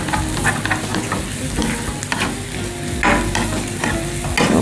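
Grated carrots and onion sizzling faintly in oil in a nonstick frying pan while a spatula stirs them, scraping the pan. The spatula knocks sharply against the pan twice, about three seconds in and again near the end.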